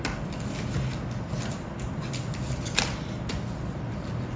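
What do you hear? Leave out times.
Light handling noise of a plastic model-kit sprue being moved and taken off a cutting mat: a few small clicks and taps.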